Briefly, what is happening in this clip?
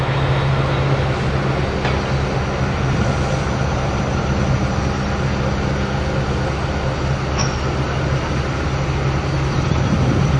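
Heavy machinery engine running on a crane assembly site, with a steady low hum under a noisy wash of site sound that changes abruptly a few times.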